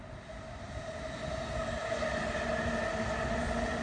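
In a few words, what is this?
train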